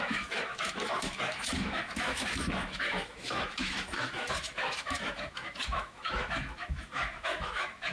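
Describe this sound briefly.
Two dogs play-fighting on carpet: quick, uneven panting and scuffling.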